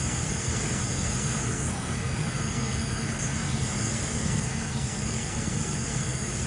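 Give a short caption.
Steady hiss of blowing air from a hot air rework station and a fume extractor fan, with a low hum underneath; the high part of the hiss drops out and comes back several times.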